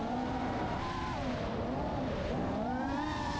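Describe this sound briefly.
FPV racing quadcopter's brushless motors and propellers whining, the pitch rising and falling as the throttle changes through dives and turns.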